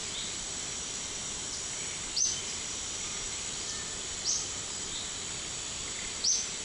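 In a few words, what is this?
bird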